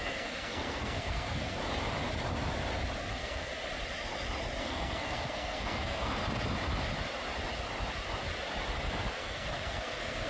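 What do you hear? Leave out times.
Wind buffeting the microphone in uneven gusts over the wash of small waves on a stony sea shore.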